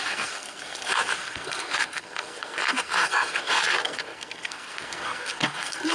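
Irregular scraping and rubbing of shoes and clothing on bare rock as someone scoots and climbs down a rock slope, with one sharp click near the end.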